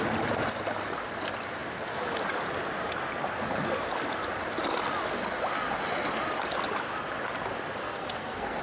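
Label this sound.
waves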